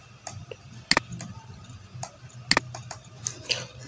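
Two sharp computer mouse clicks about a second and a half apart, with a few fainter ticks, over a faint low hum.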